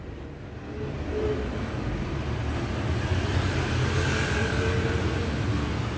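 Steady low background rumble that swells about half a second in and then holds, with no distinct sharp click standing out.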